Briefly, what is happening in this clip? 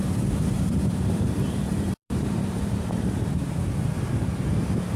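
A vehicle's engine humming steadily while driving along a town road, with wind buffeting the microphone.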